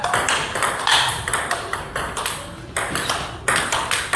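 Table tennis ball clicking off the players' bats and bouncing on a Donic table in a rally, several sharp pings a second, thinning out about two seconds in before a few more clicks near the end.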